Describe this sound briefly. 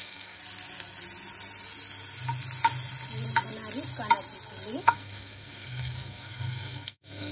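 Paneer cubes frying in hot oil in a pan: a steady sizzle with scattered sharp clicks.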